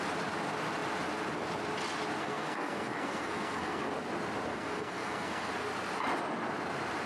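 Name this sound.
hydraulic hammer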